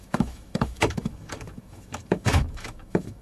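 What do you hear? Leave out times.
A series of irregular thuds and knocks, like hard-soled footsteps and a door.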